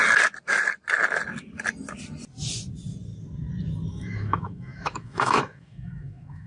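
A rusty steel knife blade and a plastic tray handled on a concrete floor: a few sharp knocks and scrapes, loudest about half a second in and again about five and a half seconds in.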